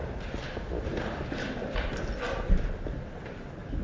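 A congregation getting to its feet: shuffling and scattered knocks and creaks of people rising from their seats, with one louder thump a little past halfway.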